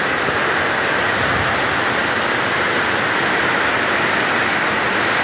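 Heavy tropical rain pouring down in a dense, steady hiss. It cuts off abruptly near the end.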